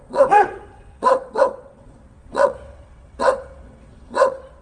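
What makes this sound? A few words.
dog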